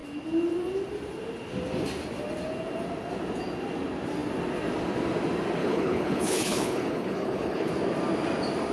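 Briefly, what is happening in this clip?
Pullman Standard R46 subway train pulling out: its traction motors whine, rising in pitch as it accelerates, under a building rolling noise of the cars passing on the rails.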